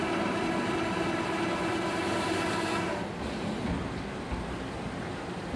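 Rottler H75A CNC vertical honing machine diamond-honing a cylinder bore in an aluminum four-cylinder block: the spinning, stroking hone makes a steady grinding machine sound with a whine in it. It gets quieter a little after halfway and picks up again near the end.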